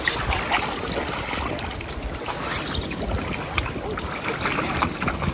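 Gusty wind buffeting the microphone over a steady wash of rain and running river water.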